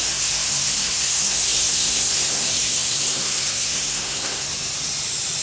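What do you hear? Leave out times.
Graco AP Fusion polyurea spray gun giving a steady air hiss, broken by short, sharp spray bursts as coating is spotted onto the wall.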